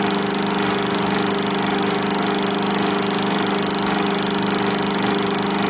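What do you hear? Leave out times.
Film projector running: a steady mechanical hum and whir with a fast, even pulsing underneath and a hiss over it.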